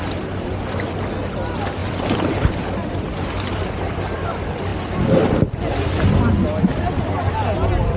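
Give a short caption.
Harbour waves washing and splashing against a stone seawall, with wind buffeting the microphone.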